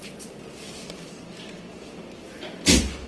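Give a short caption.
A goat feeding from a plastic bowl of grain feed.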